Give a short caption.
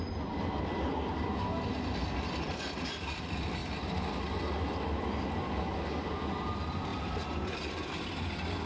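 Modern street trams running past on street track, two of them passing each other.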